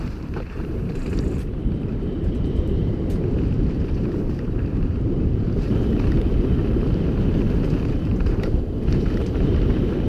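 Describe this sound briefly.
Wind buffeting a helmet-mounted GoPro's microphone and the tyres of a Radon Jab mountain bike rumbling over a dirt singletrack, with scattered knocks and rattles from the bike on the rough trail.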